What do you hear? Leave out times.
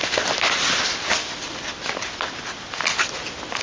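Yellow padded paper mailer being torn open by hand: scattered crinkles and small rips of paper and tape.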